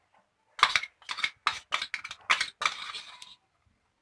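Steel spoon knocking and scraping against a stainless steel plate while garlic paste is spooned off onto it: a quick, uneven run of about eight clinks over some two and a half seconds, starting about a second in.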